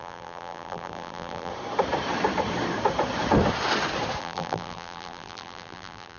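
Tatra tram passing by, its wheels clicking over rail joints. The sound builds to a peak about three and a half seconds in, then fades away.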